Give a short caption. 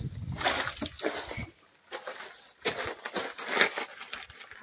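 Crunching and scuffing on loose gravel and rock close to the microphone, in irregular bursts.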